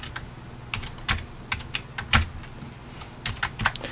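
Typing on a computer keyboard: a run of irregular, separate keystroke clicks, fairly quiet.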